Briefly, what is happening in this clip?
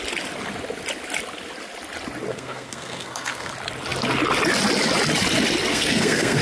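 Small sea waves washing and splashing over the rocks of a rocky shore, with some wind.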